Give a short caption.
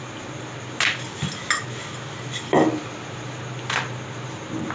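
Wooden rolling pin working paratha dough on a countertop: scattered light knocks and clicks of the pin and hands against the counter over a low steady hum.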